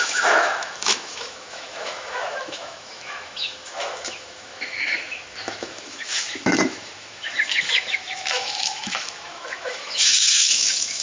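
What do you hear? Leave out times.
A knife chopping fresh coriander on a wooden board in a string of clicks, with hens clucking now and then.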